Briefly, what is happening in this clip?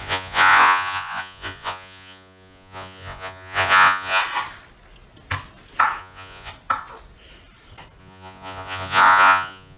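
Chef's knife slicing through watermelon rind and flesh on a wooden cutting board.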